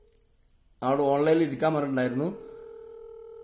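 Ringback tone of an outgoing Botim video call from the phone's speaker: a steady tone of several pitches. It stops shortly after the start, sounds again for about a second near the end, and cuts off with a click as the call is answered.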